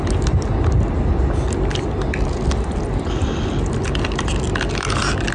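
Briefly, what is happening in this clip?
Thin plastic water bottle crinkling and crackling in irregular snaps as it is squeezed and crushed while someone chugs from it, with slurping and water dripping.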